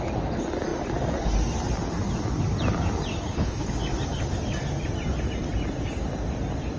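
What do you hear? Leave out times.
Evening outdoor ambience.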